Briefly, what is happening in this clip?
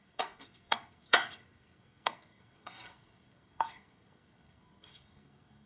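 Cleaver chopping on a wooden cutting board: single, irregular knocks as spring onions are cut.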